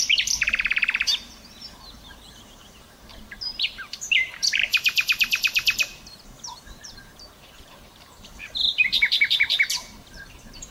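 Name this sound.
bird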